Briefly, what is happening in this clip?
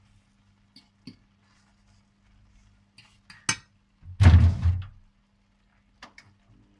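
Metal fork clinking and scraping against a nonstick frying pan in short scattered taps.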